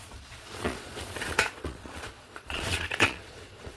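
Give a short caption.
Movement noise of a person walking with a handheld camera: scattered soft footsteps, light knocks and rustles at irregular intervals.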